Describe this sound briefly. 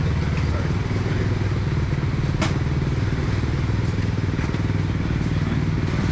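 Motorcycle engine running at a steady pitch.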